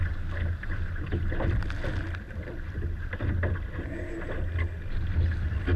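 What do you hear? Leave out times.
Wind rumbling on the microphone, with water rushing and splashing along the hull of a small sailing dinghy under way.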